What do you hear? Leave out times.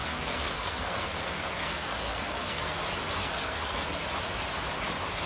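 Steady, even rain-like hiss.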